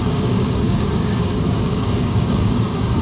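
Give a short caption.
Air Tractor AT-502B's Pratt & Whitney PT6A-34AG turboprop running steadily at ground idle, with a steady high turbine whine over the propeller's low rumble.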